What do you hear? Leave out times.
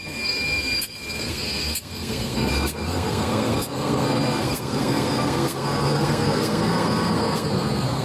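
XY-TQ-A-C semi-automatic kitchen towel paper making machine running.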